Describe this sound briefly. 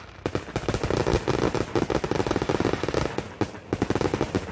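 Aerial fireworks bursting in quick succession.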